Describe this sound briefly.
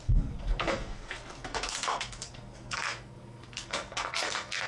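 Light plastic toy pieces and packaging clicking and knocking.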